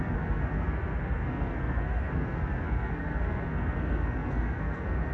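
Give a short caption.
Steady running noise of a Hokkaido Shinkansen bullet train at speed, heard inside the passenger cabin: an even, heavy low rumble of wheels and air. The train is in a tunnel.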